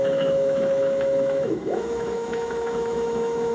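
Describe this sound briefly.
Stepper motors of a homemade CNC scroll saw's linear rails and geared rotary table whining at steady pitches as the table moves.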